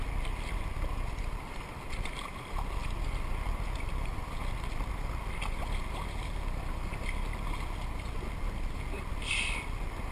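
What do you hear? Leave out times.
Sea kayak being paddled: paddle blades dipping into the sea and water washing along the hull, with a steady low rumble underneath.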